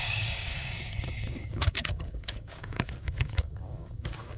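Handling noise from a phone being moved about inside a car. A loud hiss at the start fades over about a second and a half, then comes an irregular run of clicks and knocks over a low rumble.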